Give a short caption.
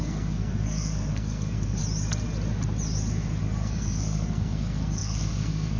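A steady low mechanical hum.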